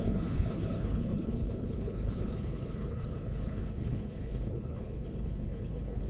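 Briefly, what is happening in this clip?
A motor running steadily: a continuous low rumble with faint, steady whining tones above it.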